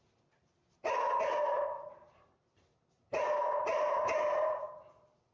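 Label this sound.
dog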